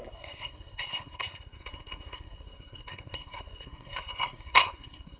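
Irregular metal clicks and clinks as hands and a tool work clutch parts in a steel Ford C4 transmission clutch drum, with one sharper click near the end. Under them runs a steady low pulsing rumble from a machine.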